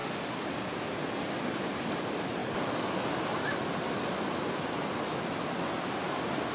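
Ocean surf breaking, a steady roar of water with no let-up.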